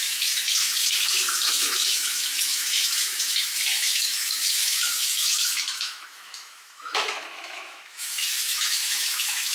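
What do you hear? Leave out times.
Bathroom sink mixer tap running, water splashing over a baby monkey's hands and feet as they are washed.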